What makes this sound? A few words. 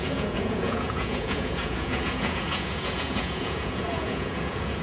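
steam locomotive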